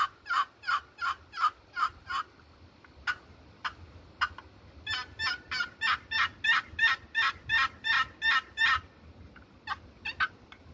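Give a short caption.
Purpleheart-over-black-limba short box turkey call.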